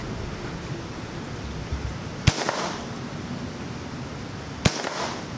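Two shots from a Ruger 10/22 .22 LR rifle, about two and a half seconds apart, each a sharp crack trailed by a short echo.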